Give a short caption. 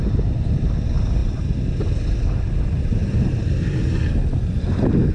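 Bass boat's outboard motor running at low speed as a steady low rumble, with wind buffeting the microphone.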